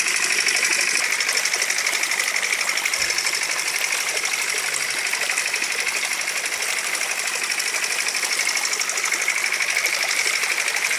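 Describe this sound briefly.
Small motor of a miniature engine-driven water pump model running steadily.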